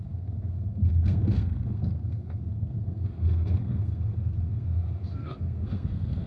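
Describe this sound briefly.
Steady low rumble of a running vehicle.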